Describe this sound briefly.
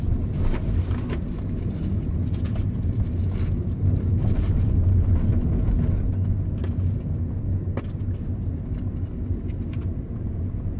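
A car driving slowly along a town street: a steady low engine hum and road rumble, with scattered light clicks and knocks.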